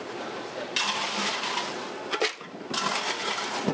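Ice cubes being scooped and poured into a clear plastic blender jar, in two noisy bursts: the first about a second in, the second near the end.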